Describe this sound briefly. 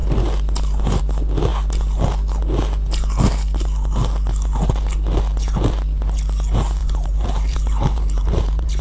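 Close-miked biting and chewing of a piece of frozen honey ice.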